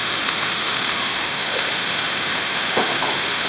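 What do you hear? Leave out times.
Lamb chunks and onions sizzling steadily in ghee in a frying pan on high heat.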